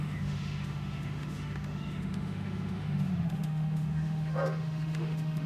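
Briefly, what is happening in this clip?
Diesel engine of a school bus running, its low pitch shifting up and down in steps.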